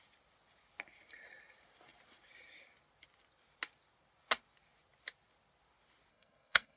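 Pressure flaking a stone piece held in a leather pad: a handful of sharp clicks spread across several seconds as the flaker's tip pops flakes off the edge, with faint scraping between them.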